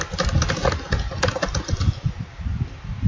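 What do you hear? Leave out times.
Typing on a computer keyboard.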